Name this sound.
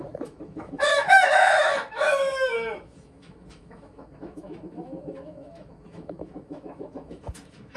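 rooster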